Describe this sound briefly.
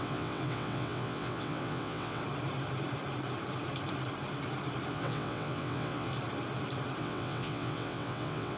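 Crackling wood-fire ambience: a steady rushing hiss with scattered sharp pops of burning firewood.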